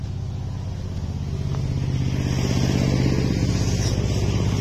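A small engine running steadily, growing louder about two seconds in and then holding.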